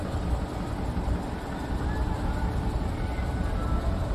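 Large truck's diesel engine running with a steady, deep rumble.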